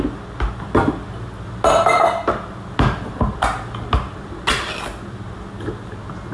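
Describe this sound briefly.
Tin cans of whole peeled tomatoes handled and emptied into a stainless steel bowl: irregular clinks and knocks of metal on metal and on the counter, a few ringing briefly.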